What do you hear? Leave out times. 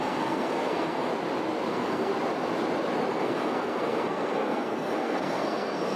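São Paulo Metro trains in an underground station: a train pulls out past the platform with a continuous rumble of wheels on rail and a slowly rising electric motor whine. Later, another train moving on the opposite track adds a high wheel squeal.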